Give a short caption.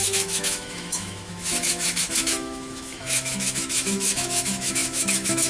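Fine 500-grit sandpaper rubbed by hand in quick back-and-forth strokes over an antique wooden marking gauge, in several bouts with short pauses between them. The light sanding is only polishing and cleaning the surface.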